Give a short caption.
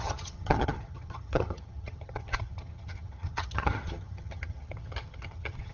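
Cardboard boxes being opened and plastic miniature circuit breakers handled and set down on a wooden table: scattered rustles, taps and clicks over a steady low hum.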